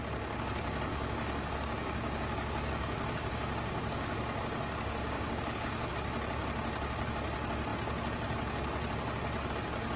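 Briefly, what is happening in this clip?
Paccar PX-6 6.7-litre inline-six diesel engine idling steadily.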